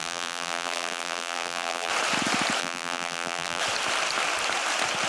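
Audience applauding, a dense patter of many hands clapping that starts as the talk ends and keeps up steadily.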